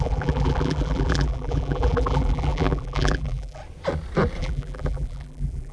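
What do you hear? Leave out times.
Motorcycle engine running steadily under way on a rutted dirt track.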